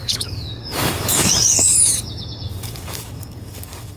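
Outdoor nature ambience of bird calls and insects over a steady low hum. A sharp click comes just after the start, then a loud swell of noise with high twittering calls about a second in, followed by a short, fast, high trill.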